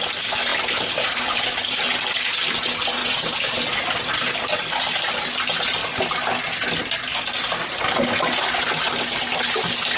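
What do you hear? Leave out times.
Tap water running steadily into a plastic bucket, with intermittent splashing as water is scooped with a mug and poured over a wet dog.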